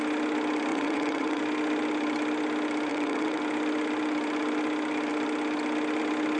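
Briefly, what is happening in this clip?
Film projector running: a steady mechanical whir with a constant hum that does not change.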